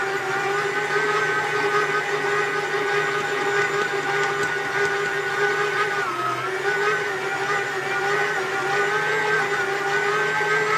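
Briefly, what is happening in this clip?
Karaca Mastermaid Chef Pro 1750W stand mixer's motor running steadily as its dough hook kneads mantı dough in the steel bowl.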